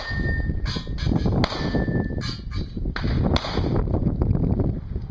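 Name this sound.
submachine gun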